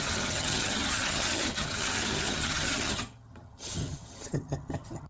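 3D-printed hand-cranked circular sock knitting machine being turned: the needles and cylinder make a steady mechanical clatter. The clatter stops about three seconds in, followed by a few low knocks and clicks.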